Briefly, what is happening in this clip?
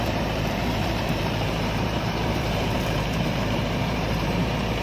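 Mahindra 575 DI tractor's four-cylinder diesel engine running steadily under load, driving a 7-foot rotavator whose spinning blades churn through the soil.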